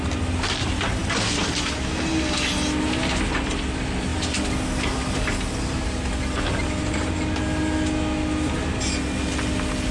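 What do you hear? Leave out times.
13-tonne excavator's diesel engine and hydraulics running steadily under load while digging and slewing, with a few short scrapes and crashes as the bucket breaks into the soil heap and tips spoil into a tipper lorry.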